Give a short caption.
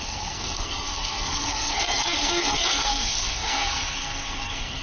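Radio-controlled model jet ski running fast across a lake at a distance: a steady hiss of its jet wash and spray with a faint high whine.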